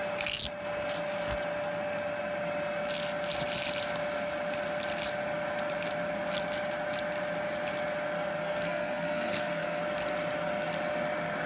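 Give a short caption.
Vacuum cleaner running with a steady motor hum while its nozzle sucks up gritty debris from carpet.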